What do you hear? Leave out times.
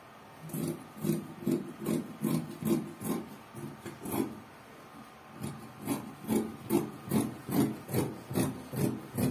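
Scissors cutting through Ankara cotton fabric.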